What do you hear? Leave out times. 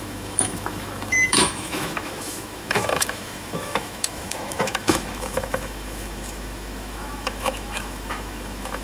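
Scattered clicks and knocks of RCA plugs and a power cord being handled and pushed into the rear sockets of a DAC/headphone amplifier.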